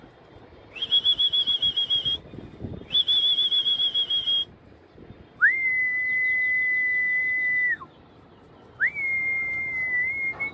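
Four long, loud whistles. The first two are higher and warbling; the last two are lower and held steady, the final one rising slightly near the end.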